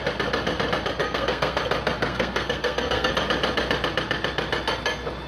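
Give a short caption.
Backhoe loader's diesel engine running under load.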